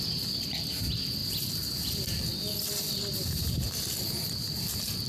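Insects droning steadily on one high pitch, over the scrape and rustle of hands digging in dry forest soil and leaf litter, with a dull thump a little under four seconds in.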